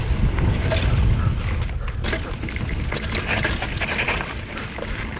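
Mountain bike ridden on a dirt trail: heavy wind buffeting the microphone over tyre crunch and small clicks and rattles from the bike.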